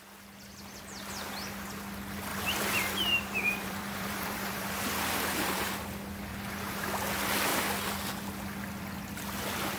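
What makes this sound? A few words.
oriole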